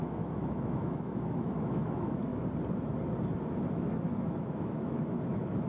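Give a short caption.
Steady roar of a four-engined Airbus A340-300's jet engines and rushing air, heard from inside the passenger cabin.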